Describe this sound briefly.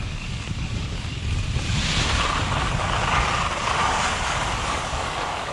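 Wind buffeting an action camera's microphone while skiing at speed, a low rumble mixed with the hiss of skis sliding and scraping on firm snow.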